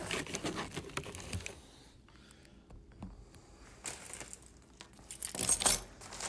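Handling noise as a phone is moved about and settles in a lap: scattered rustling and small clicks, a quieter stretch in the middle, and a louder rustle about five seconds in.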